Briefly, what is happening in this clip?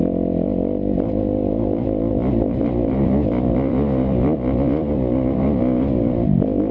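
Dirt bike engine revving up and down under load as it climbs a steep, rough trail, with occasional sharp knocks from the bike over the ground.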